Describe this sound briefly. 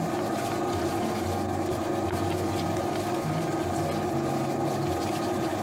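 Commercial dough mixer running steadily, its motor humming as it kneads a wet bread dough in the steel bowl until it develops its gluten.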